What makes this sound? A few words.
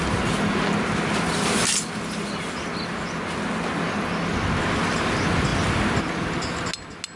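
tent peg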